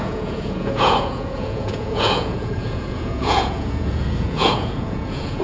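A person breathing hard, with a sharp, noisy breath about every second and a bit.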